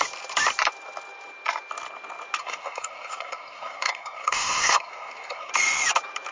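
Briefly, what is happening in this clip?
A cordless screwdriver whirring in many short bursts as screws are driven.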